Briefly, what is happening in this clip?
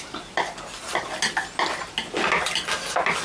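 Chopsticks clicking and scraping against ceramic plates as two people pick up stir-fried noodles, in many short, irregular taps.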